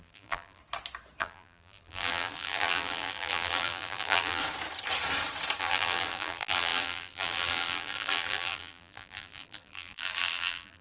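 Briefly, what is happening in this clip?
Roasted peanuts rattling against a metal baking tray and in a plastic colander, in several long bursts of clattering with a few sharp clicks in between. The peanuts are being rubbed and shaken to loosen and shed their papery red skins.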